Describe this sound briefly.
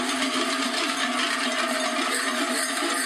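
Many large cowbells (cencerros) worn by masquerade dancers, clanging together in a dense continuous jangle.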